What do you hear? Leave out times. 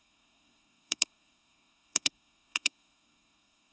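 Computer mouse clicks: nine sharp clicks spaced unevenly, each a quick double tick of press and release, over an otherwise silent background.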